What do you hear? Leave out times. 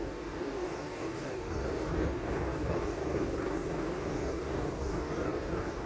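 Steady running noise inside a moving commuter train carriage.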